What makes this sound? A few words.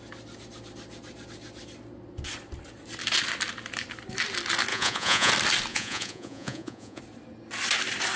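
parchment paper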